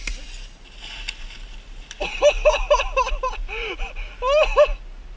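A high-pitched voice giving a run of short, quick yelps or laughs starting about two seconds in and again near the end, over a faint steady hiss.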